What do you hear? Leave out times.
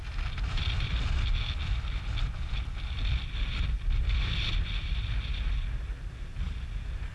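Wind buffeting the camera microphone as a steady low rumble.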